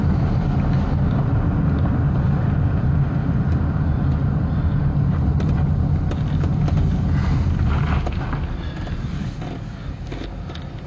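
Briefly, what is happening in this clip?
Car cabin noise while driving.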